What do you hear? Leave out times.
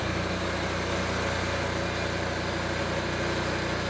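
Wood-Mizer LX150 band sawmill's engine running steadily as the power feed drives the saw head forward.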